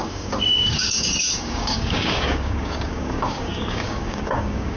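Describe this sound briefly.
Hands kneading hot steamed rice-flour dough in a steel plate, with scattered faint clicks and clinks of fingers and bangles against the steel and a couple of brief high rings.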